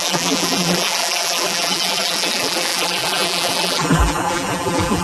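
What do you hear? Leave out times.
Water rushing steadily over a low concrete weir, a continuous wash of noise.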